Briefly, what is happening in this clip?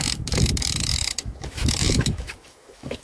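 Fishing reel being wound by hand, its gears clicking and whirring as line comes in.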